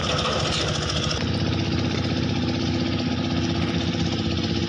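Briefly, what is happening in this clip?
An engine running steadily with a fast, even rhythm.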